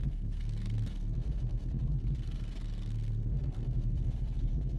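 Loud, deep bass from a Hummer H2's aftermarket car audio system, its subwoofers pounding steadily and heard from outside the closed vehicle.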